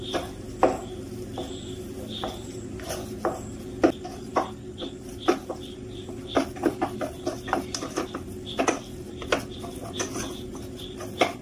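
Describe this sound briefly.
Wooden spatula mixing a soft mashed-potato and chicken filling in a nonstick pan, with irregular knocks and scrapes as it strikes the pan, over a low steady hum.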